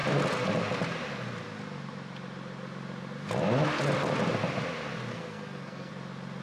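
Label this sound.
car engine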